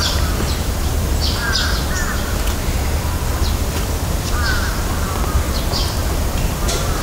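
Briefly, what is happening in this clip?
Birds calling outdoors: many short, high chirps scattered throughout, with a few lower, curving calls.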